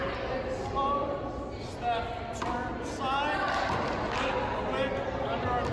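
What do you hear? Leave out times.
Indistinct voices talking in a large, echoing gymnasium, with a few short thuds in between.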